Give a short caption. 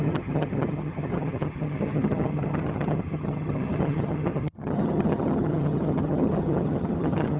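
Wind rushing over the microphone of a camera on a moving 125 cc motorcycle, over the bike's engine and road noise.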